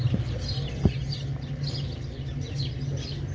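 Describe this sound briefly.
Small birds chirping over and over in the background above a low steady hum.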